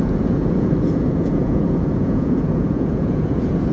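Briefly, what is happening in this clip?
Steady engine and airflow noise inside the cabin of an Airbus A321neo with CFM LEAP-1A engines: a low, even rumble with a faint hum, holding level throughout.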